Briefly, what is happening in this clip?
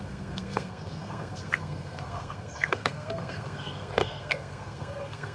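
Scattered light clicks and clinks of plates and drinking glasses while people eat.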